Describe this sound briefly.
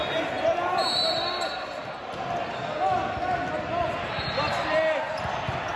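Indoor volleyball game in a reverberant sports hall: unintelligible calls and chatter from players and spectators, with short high squeaks of sneakers on the court and sharp thuds of the volleyball being bounced and hit.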